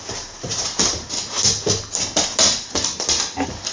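A goldendoodle's claws clicking on a bare wooden floor as she trots off carrying a large plush toy: a quick, uneven run of light clicks, several a second.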